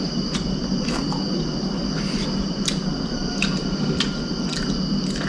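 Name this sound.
chewing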